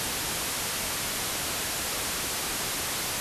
Sound effects > Other
FM Noise (SDR Recording)
FM noise recorded with a Nooelec RTL-SDR USB stick using GQRX software on Linux. Recorded at approximately 466 MHz. Contains only noise.